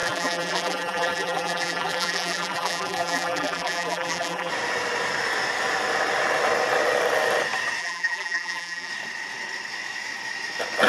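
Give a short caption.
Model railway trains running on the layout: a steady electric motor whine with the wheels rattling over the track.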